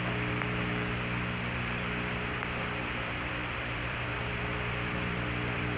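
Open air-to-ground radio channel between transmissions from the Apollo 15 lunar surface: a steady hum under even hiss, with a few faint clicks.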